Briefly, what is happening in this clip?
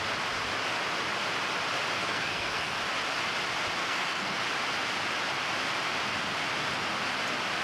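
Heavy rain pouring down, a steady loud hiss that does not let up.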